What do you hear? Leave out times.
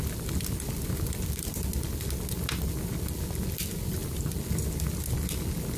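Wood fire crackling: irregular sharp pops and snaps over a steady low rumble.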